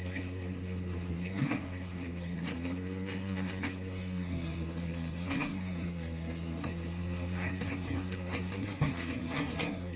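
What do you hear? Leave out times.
Caterpillar 336D hydraulic excavator's diesel engine running steadily under working load, its pitch dipping briefly several times as the hydraulics take up load. Scattered short knocks and scrapes of the bucket working in rock sound over it.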